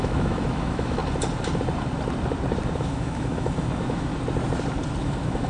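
Truck driving along a dirt road: a steady low rumble of engine and tyres with faint, rapid ticking over it.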